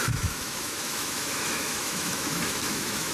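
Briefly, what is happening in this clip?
Steady rain falling, an even hiss.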